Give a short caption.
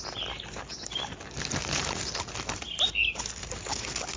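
Guinea pigs chewing and crunching on fresh greens and flowers: a run of crisp crackles and snaps, with a few short high chirps in between.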